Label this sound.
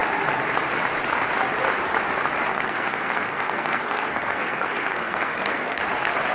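audience applause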